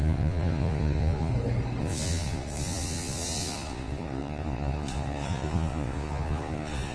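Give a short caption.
Steady low mechanical hum.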